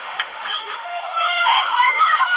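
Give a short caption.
Several voices calling out and chattering, indistinct and overlapping, with no single clear talker.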